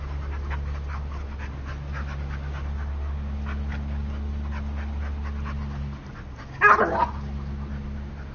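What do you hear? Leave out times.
Two pit bull-type dogs panting hard while they play-fight.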